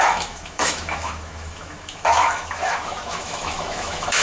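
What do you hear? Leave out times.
Water being poured into a curry in an aluminium kadai, with several short, sharp knocks against the pan.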